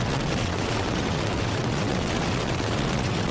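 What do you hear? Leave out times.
Motorcycle riding at road speed: steady wind rushing over the bike-mounted camera's microphone, mixed with the loud, steady drone of the motorcycle's engine.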